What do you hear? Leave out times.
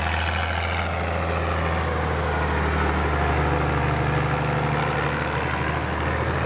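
Diesel engines of heavy farm machinery, forage harvester and tractors, running steadily under load during maize chopping.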